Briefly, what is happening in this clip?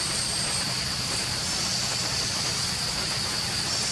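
Steady high-pitched drone of insects.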